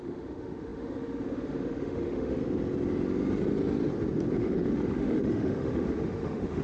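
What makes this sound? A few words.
motorcycle engine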